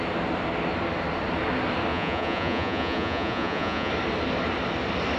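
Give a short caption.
Airbus A321neo airliner taxiing, its twin turbofan engines at low taxi power: a steady rumble and rush of noise with several held humming tones.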